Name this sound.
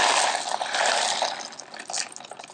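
coffee beans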